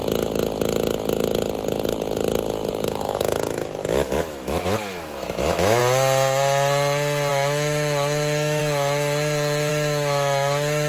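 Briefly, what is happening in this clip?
Two-stroke chainsaw cutting through a large round of firewood.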